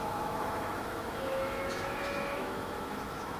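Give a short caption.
Black bear's death moan.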